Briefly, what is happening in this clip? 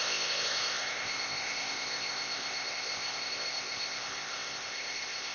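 Handheld hair dryer blowing on the canvas to dry acrylic paint.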